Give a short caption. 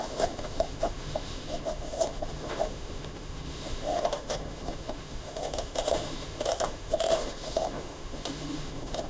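Small knife cutting through the crisp flesh of a green bell pepper to loosen its seed core: faint, irregular crunchy snicks and scrapes.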